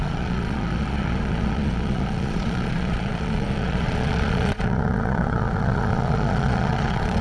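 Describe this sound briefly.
Airbus ACH145 (BK117 D-3) helicopter with its twin turboshaft engines running and rotor turning, a steady turbine whine over the rotor noise.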